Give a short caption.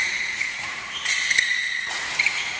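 Badminton doubles rally in a hall.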